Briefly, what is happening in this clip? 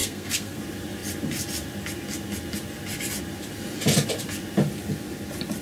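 Flat paintbrush rubbing and scratching paint onto heavy paper in short, irregular strokes, with small clicks between them. A faint steady hum runs underneath.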